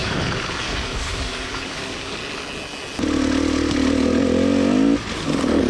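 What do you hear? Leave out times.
Dirt bike engine being ridden hard, revving up and down in repeated bursts of throttle, with quieter stretches between.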